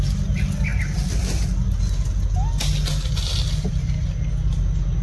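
Wind or handling rumble on the microphone, with fluttering rustle of dry forest leaves. A short pitched chirp comes about two and a half seconds in, followed at once by a sharp click.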